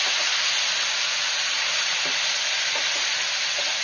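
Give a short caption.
Grated onion and mustard seeds frying in hot oil in a metal pan, sizzling steadily as the onion browns. A spatula stirs through it, making scattered light scrapes and clicks.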